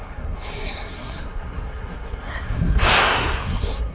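A person's sharp exhale or snort close to the microphone about three seconds in, heard over a steady low rumble.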